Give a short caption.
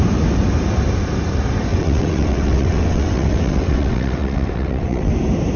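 Wind buffeting the microphone outdoors: a steady, low rushing noise without any clear other sound.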